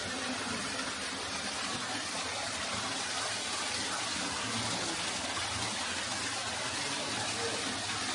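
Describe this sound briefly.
Steady rush of running water, an even hiss with no breaks, like a waterfall or water feature.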